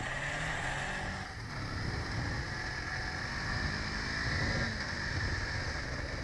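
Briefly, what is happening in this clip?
Honda CB500X's parallel-twin engine running under way, with road and wind noise.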